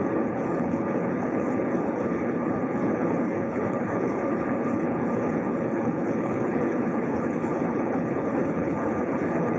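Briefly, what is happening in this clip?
Cabin noise of an Airbus A320 climbing after takeoff: a steady rush of jet engine and airflow noise heard inside the cabin, with a couple of constant tones running through it.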